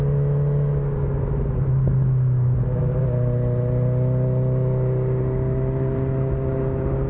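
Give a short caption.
Sport-touring motorcycle engine running under way, its pitch rising and falling as the throttle is opened and eased through a run of bends, over a low rumble.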